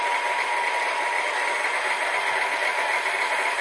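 Stand mixer running steadily with its dough hook, kneading a yeasted beignet dough; a faint, even motor hum.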